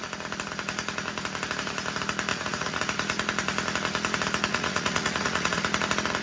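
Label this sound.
string trimmer engine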